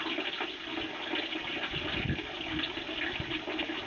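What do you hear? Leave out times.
Steady splashing of water at the surface of a small koi pond, from koi thrashing while they spawn, with a few louder splashes along the way.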